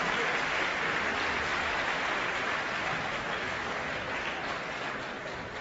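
Audience applauding, the clapping slowly dying away toward the end.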